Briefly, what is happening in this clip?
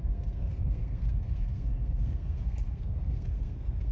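Road noise of a car driving on slushy roads, heard from inside the cabin: a steady low rumble of engine and tyres.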